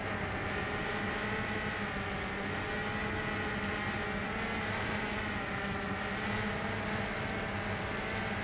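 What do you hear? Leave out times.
DJI Phantom 2 quadcopter's electric motors and propellers whining steadily, the pitch wavering up and down with the throttle, heard close up from a camera mounted on the drone itself.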